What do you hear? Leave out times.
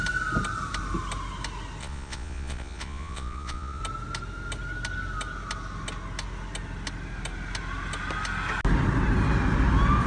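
Fire department vehicle sirens wailing, the pitch sweeping slowly up and down over and over as the vehicles drive past, with engine and road rumble underneath.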